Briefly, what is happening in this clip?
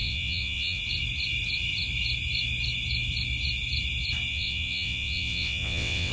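A chorus of night insects trilling steadily in a high band.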